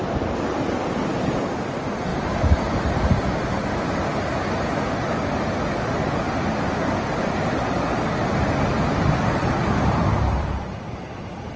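Whitewater rapids of the Blackwater River rushing steadily, the rush dropping to a quieter flow about ten and a half seconds in.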